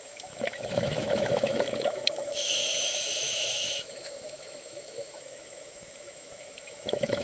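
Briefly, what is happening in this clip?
Scuba diver breathing through a regulator.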